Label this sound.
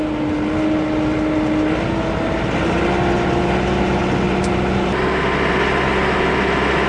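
tractor engine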